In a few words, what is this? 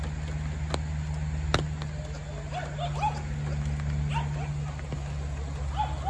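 dog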